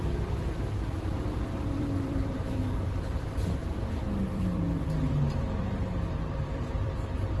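Scania K320UB hybrid bus heard from inside the cabin, slowing for a stop: a steady low drivetrain rumble with a whine that falls in pitch as it decelerates.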